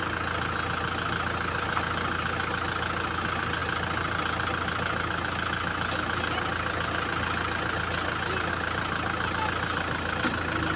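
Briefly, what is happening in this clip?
Kubota M6040 tractor's diesel engine idling steadily.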